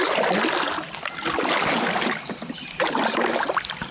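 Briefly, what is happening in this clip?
Kayak paddle strokes in river water.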